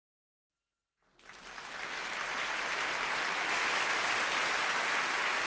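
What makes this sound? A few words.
applause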